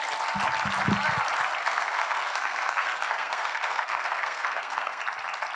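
Audience applauding steadily for several seconds, dying away near the end.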